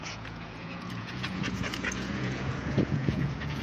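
A dog panting close by after running, with short irregular breaths and a sharper sound about three seconds in, over a steady low hum.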